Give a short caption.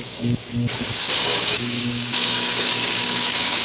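Slices of pork belly sizzling in hot oil in a nonstick wok.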